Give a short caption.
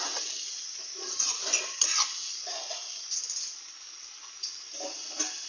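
Taro stems sizzling as they fry in oil in a metal wok, with a spatula scraping and knocking against the pan in short strokes at irregular intervals.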